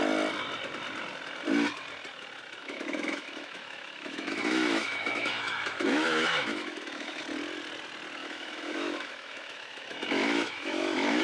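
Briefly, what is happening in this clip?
Dirt bike engine revving up in many short bursts as the throttle is worked on and off, dropping back between them, with a quieter stretch early on. Knocks and rattles from the bike running over rough trail come through now and then.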